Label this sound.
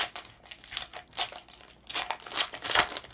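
foil wrapper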